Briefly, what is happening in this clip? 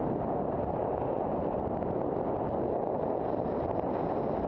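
Steady wind rush buffeting a Contour+2 helmet camera's microphone, mixed with the rumble of knobby tyres over a dirt track as a mountain bike descends at speed.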